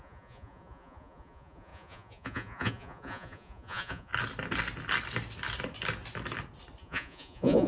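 Small hand ratchet clicking in quick runs, starting about two and a half seconds in, as bolts are tightened to fasten the mounting brackets onto a plastic hand guard. A single loud thump comes near the end.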